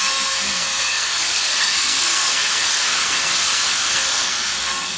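Steam hissing steadily from a steam train as it pulls out.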